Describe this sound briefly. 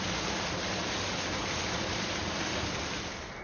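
Steady rush of river water with a full hiss.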